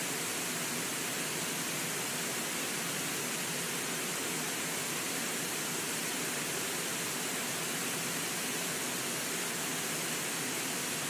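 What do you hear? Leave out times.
A wide river waterfall rushing steadily, an even, unbroken sound of falling water.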